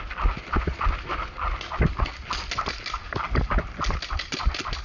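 Sharp, irregular pops and clatter, some in quick runs, with hard breathing close to the microphone: a paintball player on the move, with markers firing.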